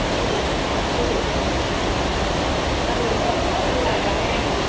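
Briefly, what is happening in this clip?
A steady, loud rushing noise with faint voices beneath it.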